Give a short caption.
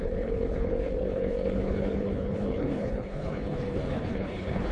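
Motorcycle engine running steadily while riding at road speed, its pitch drifting slightly up and down with the throttle, over a constant rush of wind on the microphone.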